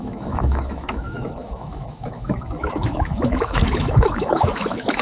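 Kayak paddle strokes on calm water: the blades dip in with soft splashes and water trickles and drips off them. The small splashes and drips get busier in the second half.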